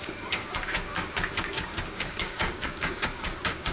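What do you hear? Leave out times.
Chef's knife rapidly mincing garlic, red chilies and herbs on a plastic cutting board.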